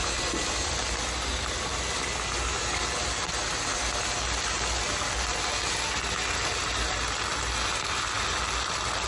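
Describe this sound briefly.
Chicken, onions and bell peppers sizzling steadily in a frying pan while orange chicken sauce is poured in from a pouch.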